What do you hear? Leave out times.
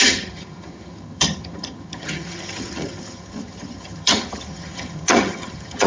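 Plastic clips of a black JCW grille trim being pressed and snapped into an R56 Mini Cooper S grille: a dozen or so sharp clicks and knocks at irregular intervals, with quieter handling sounds between them.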